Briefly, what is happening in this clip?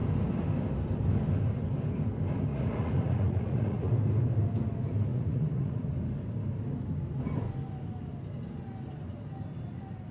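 Interior running noise of a Breda VLC tram.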